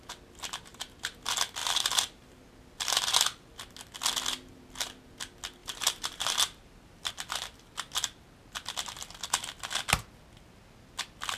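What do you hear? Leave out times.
Valk 3x3 speedcube being turned fast in a speedsolve.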